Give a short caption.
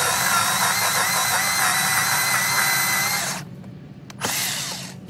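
Electric power saw cutting a log in stop-start runs.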